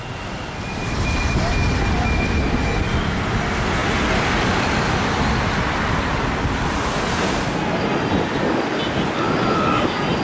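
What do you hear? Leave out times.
Busy city road traffic: a steady roar of passing vehicles.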